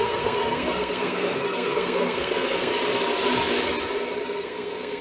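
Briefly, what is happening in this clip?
NutriBullet personal blender motor running at a steady high speed, a loud whirring with a held whine, whipping air into a thick sauce.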